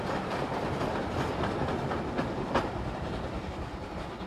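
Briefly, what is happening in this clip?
Steam-hauled train approaching and passing.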